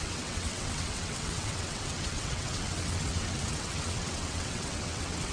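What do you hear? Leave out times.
Steady heavy rain falling.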